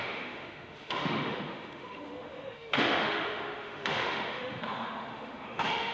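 Badminton racket strikes on shuttlecocks in a multi-shuttle drill: five sharp hits, one every one to two seconds, each trailing off in the echo of a large hall.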